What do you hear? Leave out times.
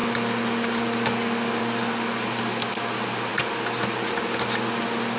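Keys of a freshly replaced HP EliteBook 8770W laptop keyboard being typed to test them: scattered soft key clicks.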